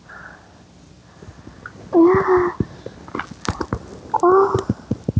Sound effects > Human sounds and actions
Sex Doggy-Style Orgasm
Having sex with a woman- orgasm! Listen to this for some porn!
Orgasm, Sex, Porn, Moaning, Groaning